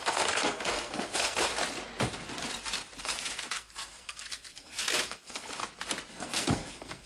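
Irregular crinkling and rustling, with scattered sharp crackles; the loudest come about two seconds in and again after five seconds.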